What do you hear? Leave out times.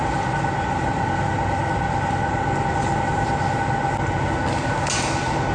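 Steady mechanical hum of building machinery in an indoor animal house, with a few steady whining tones over a low rumble.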